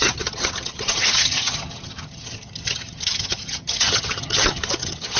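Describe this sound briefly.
Foil wrappers of 2019 Panini Unparalleled Football trading-card packs crinkling in irregular bursts as the packs are handled and opened.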